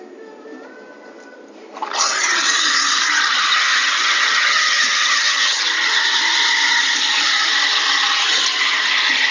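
Espresso machine steam wand opening with a sudden hiss about one and a half seconds in, then hissing loudly and steadily as it steams milk in a stainless steel frothing pitcher for a cappuccino.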